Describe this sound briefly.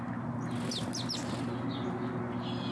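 Sparrows chirping in short, scattered chirps.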